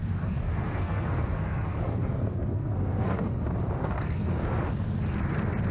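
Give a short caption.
Heavy wind rumble on an action camera's microphone as an alpine snowboard carves down the slope.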